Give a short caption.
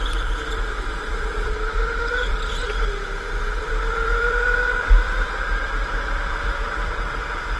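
Electric go-kart motor whining, its pitch rising as the kart accelerates and dropping back as it slows for each corner, over a steady low rumble from the kart-mounted camera.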